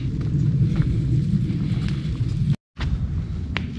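Wind rumbling on a handheld camera's microphone during a walk along a woodland path, with a few footstep clicks. The sound cuts out completely for a moment near three seconds in.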